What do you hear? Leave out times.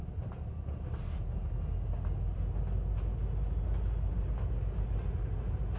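Freight train passing close by: a loud, steady low rumble of Canadian Pacific diesel locomotives and covered hopper cars rolling on the rails, with a few sharp wheel clicks.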